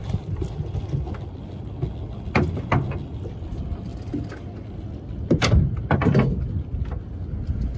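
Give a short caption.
Knocks and thumps from handling a fishing rod and conventional reel against a boat's rail as the line is dropped, over a low rumble.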